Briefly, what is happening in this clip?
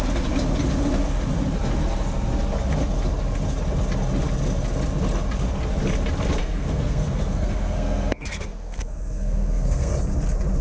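Large engine idling steadily.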